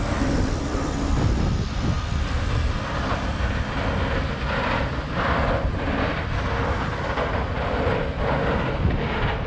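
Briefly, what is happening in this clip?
Class 69 diesel locomotive 69002, with an EMD 12-710 engine, passing with a train of flat wagons.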